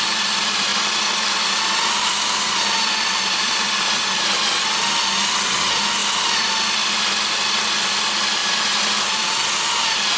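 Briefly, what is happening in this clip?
Electric power drill motor whining steadily as it drives a 6 mm twist drill, held in a collet-chuck toolpost drill, through a 316 stainless steel bar. The pitch of the whine dips and recovers again and again as the bit is fed in and the motor takes the load.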